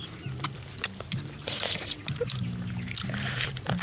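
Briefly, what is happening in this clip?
People biting and chewing grilled chicken legs close to the microphone: scattered sharp crunching clicks and mouth smacks.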